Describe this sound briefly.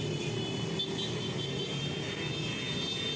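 A stream of small motorcycles and scooters passing close by, their engines running in a continuous rumble.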